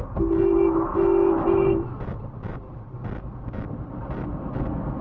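Car horn sounding three short blasts in quick succession, over steady road and engine noise heard from inside a moving car.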